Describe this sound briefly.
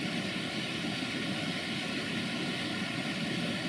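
Waterfall: a steady rush of falling water.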